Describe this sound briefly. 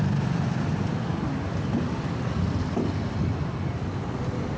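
Steady street traffic noise.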